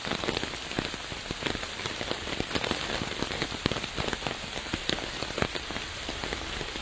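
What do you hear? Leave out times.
Steady rain drumming on an umbrella held just overhead: a dense, unbroken stream of individual drop hits over a constant rain hiss.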